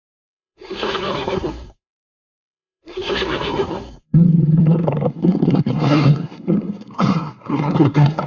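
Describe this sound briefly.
Horse whinnying in short, alike bursts with silence between them.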